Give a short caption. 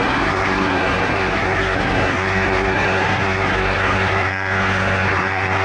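Compact tractor engine (RK 37) running steadily.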